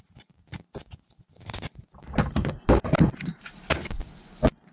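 A run of irregular knocks and thuds of objects being handled on a wooden workbench: sparse at first, busier from about one and a half seconds in, with two sharp knocks near the end.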